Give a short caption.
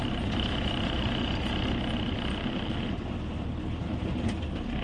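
APSRTC express bus running through town, its engine and road noise heard from inside, with three short horn honks.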